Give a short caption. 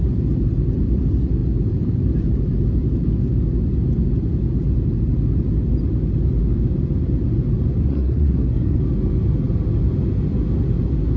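Steady low rumble of engine and airflow noise inside the passenger cabin of an Airbus A320-214 with CFM56 engines, descending on approach.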